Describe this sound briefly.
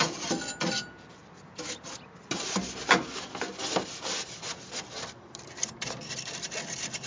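Stiff-bristled hand brush scrubbing and sweeping the sheet-metal panels and floor inside a furnace cabinet: an irregular rasping scratch with frequent short knocks.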